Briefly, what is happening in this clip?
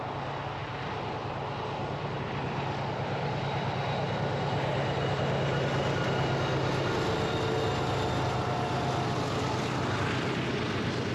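Narrow-gauge acid train of GATX tank wagons rolling past close by with a steady rolling rumble of wheels on rail.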